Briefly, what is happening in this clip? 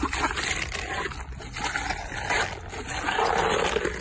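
Hippopotamus chewing a mouthful of leafy vegetables and carrots: wet, irregular chewing and crunching noises.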